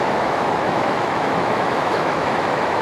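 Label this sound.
river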